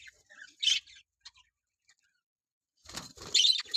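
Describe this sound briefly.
Budgerigars chattering and chirping in rapid, dense bursts, with a couple of short pauses.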